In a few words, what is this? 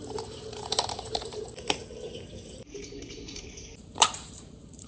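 knocks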